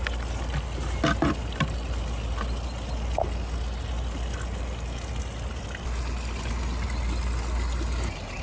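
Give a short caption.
Small clay jar being tapped with a knife to crack it open.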